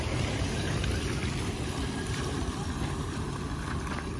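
Wind buffeting the microphone: a steady, fluttering low rumble with a fainter hiss above it.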